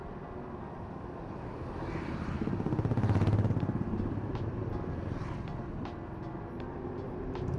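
Riding and street-traffic noise heard from an electric bike moving at speed: a steady low rumble, with a motor vehicle's sound swelling and fading about two and a half to three and a half seconds in.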